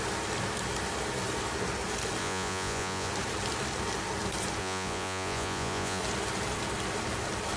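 Mackerel fillets sizzling steadily on aluminium foil in a hot pan, with a few faint ticks and pops, one a little sharper about halfway through.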